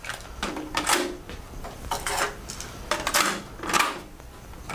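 Plastic cassette tapes being loaded into the two decks of a Sony TC-WR535 dual cassette deck and the cassette doors snapped shut: a series of plastic clicks and clacks.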